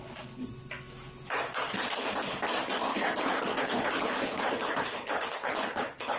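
Audience applauding: a couple of lone claps, then steady clapping from about one and a half seconds in.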